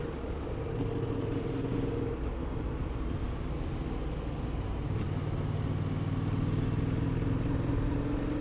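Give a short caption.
Yamaha MT-07's parallel-twin engine running while cruising at around 40 mph, mixed with a steady rush of wind noise.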